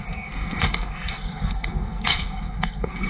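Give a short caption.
Wood fire crackling in a metal fire bowl: irregular sharp pops over a faint hiss.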